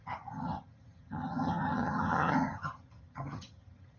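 A dog vocalizing: a couple of short sounds, then one long drawn-out pitched sound for about a second and a half in the middle, and a brief one near the end.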